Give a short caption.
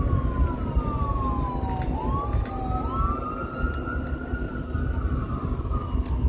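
Emergency vehicle siren wailing off in the distance, its pitch slowly sliding up and down, over a low rumble.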